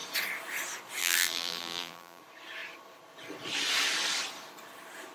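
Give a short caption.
Soft breathy swishes from a person lying on a yoga mat: her breathing and her arm brushing along the mat as it sweeps.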